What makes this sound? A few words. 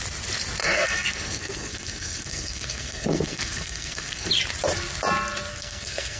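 frying onions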